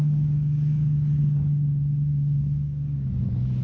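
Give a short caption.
Jet ski engine running steadily.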